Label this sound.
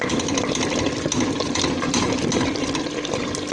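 frying food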